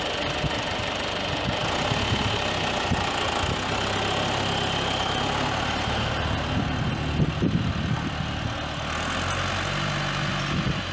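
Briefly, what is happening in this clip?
John Deere 401B tractor's four-cylinder diesel engine running steadily.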